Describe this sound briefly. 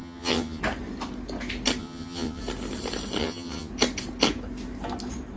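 Eating sounds of rice and curry being eaten by hand: wet lip smacks, chewing and fingers squelching in the rice, heard as a string of short clicks with a few louder smacks, over a low steady hum.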